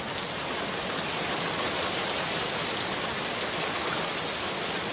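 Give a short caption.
Steady rain, an even hiss that swells gently in level now and then.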